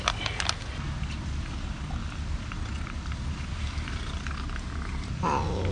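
Orange kitten purring loudly, a steady low rumble, while it eats wet cat food, with a few wet clicks at the start as the food pouch is squeezed. About five and a half seconds in, a louder, rougher cat sound joins the purr.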